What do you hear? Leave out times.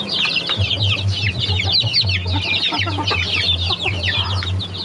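A flock of young chickens peeping and chirping continuously while feeding, a dense chorus of short high calls. A low rumble comes and goes underneath.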